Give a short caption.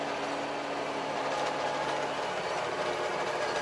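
Kubota 75-horsepower tractor's diesel engine running steadily under load, heard from inside the cab while it pulls a rotary implement through the field; its note shifts a little a few times.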